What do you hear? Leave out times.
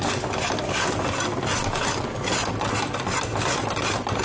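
Bamboo spatula scraping and stirring sugar crystals in a dry pan in quick, repeated strokes, as the sugar is melted down toward caramel.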